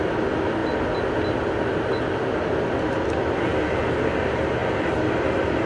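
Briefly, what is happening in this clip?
Steady mechanical hum and whir of a powered-up Okuma Genos L250E-e CNC lathe running.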